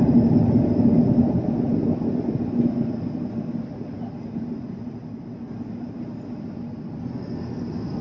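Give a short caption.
Steady cabin noise of an airliner in flight: jet engines and rushing air with a low steady hum.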